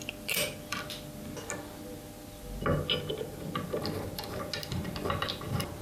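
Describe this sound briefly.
Steel parts of a metal shear being handled during reassembly: scattered clicks and clinks as a bolt and a loose steel blade are fitted against the frame.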